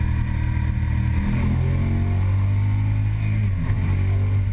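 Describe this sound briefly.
Sport motorcycle engine running at speed, a loud, steady drone over wind rush.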